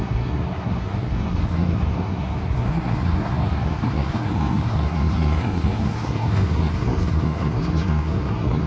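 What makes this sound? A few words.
traffic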